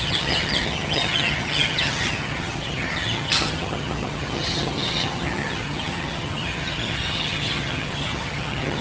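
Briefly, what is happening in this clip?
High-pitched chirping calls.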